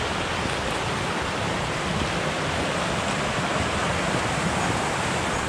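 Mountain stream rushing over rocks and small cascades: a steady rush of water.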